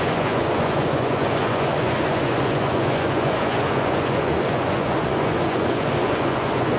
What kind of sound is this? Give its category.
Soundscapes > Nature